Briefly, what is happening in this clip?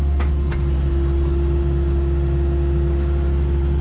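Excavator's diesel engine running steadily under a constant whine, with a few short clanks and bursts of noise from the machine at work.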